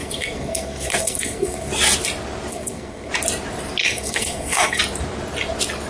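Shoes treading and grinding in mashed fruit on a hard floor: irregular soft wet squelches and small crackles, with a few sharper ones about a second in, about two seconds in, and twice between four and five seconds.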